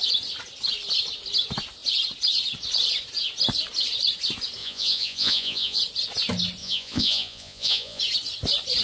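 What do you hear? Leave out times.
Small birds chirping densely and continuously in a rapid, high-pitched chatter.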